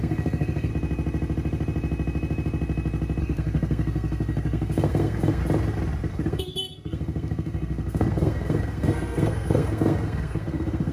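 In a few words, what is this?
scooter exhaust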